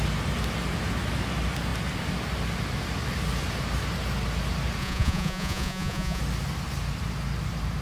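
A steady low rumble with a faint hiss above it, unchanging throughout.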